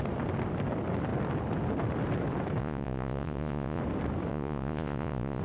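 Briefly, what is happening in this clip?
Wind buffeting the microphone at the open window of a moving passenger train, over the train's steady running rumble on the rails. It is loud and unbroken throughout.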